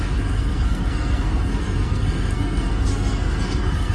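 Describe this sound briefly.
Steady low rumble of a ferry's engines.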